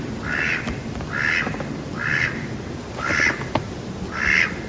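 A pet duck quacking repeatedly and faintly, six short quacks at about one a second. The duck is agitated after being separated from its owner.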